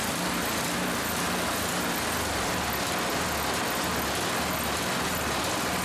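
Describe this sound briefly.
A small single-cylinder gas engine running steadily at a constant speed.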